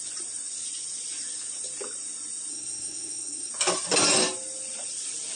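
Kitchen faucet running steadily into a stainless steel sink. About three and a half seconds in comes one loud clatter of cookware against the sink that rings briefly.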